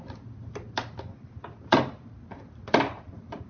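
Small plastic toy accessories clicking and tapping against a clear plastic packaging tray as fingers pick them out, in scattered light clicks with two sharper clacks about one and a half and two and a half seconds in.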